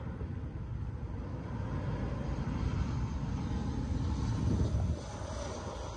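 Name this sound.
jet airliner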